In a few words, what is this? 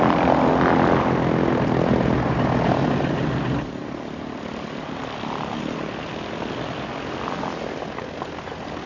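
propeller aircraft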